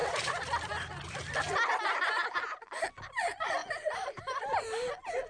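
People laughing, with a sudden change to different laughter about one and a half seconds in, where one clip cuts to the next.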